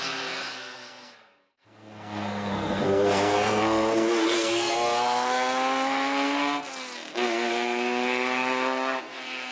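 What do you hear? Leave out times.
Historic rally cars at full throttle, one after another. Each engine revs up in a rising whine and drops back at every gear change, over and over.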